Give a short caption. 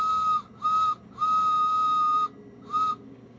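A whistle sounding one steady note in about a dozen long and short blasts with sharp starts and stops.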